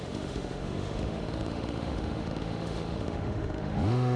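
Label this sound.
chainsaw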